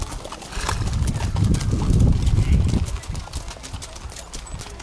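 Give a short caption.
Horses walking past on a dirt track, their hooves clopping unevenly as many pass, with riders' voices chatting.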